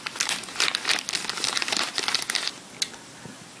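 Packaging being opened by hand to take out a keyboard cover: irregular crinkling, rustling and small tearing crackles for about two and a half seconds, then a single click and quiet.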